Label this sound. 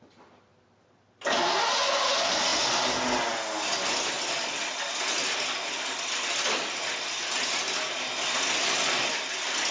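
car engine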